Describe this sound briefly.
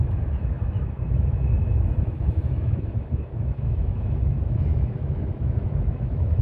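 Distant diesel locomotives of a BNSF freight train running, heard as a steady low rumble.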